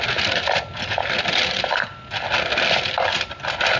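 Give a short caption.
Flat fortune sticks clattering against each other and the rim of their cylinder as a hand stirs and shuffles them, in quick irregular bursts of rattling and clicks.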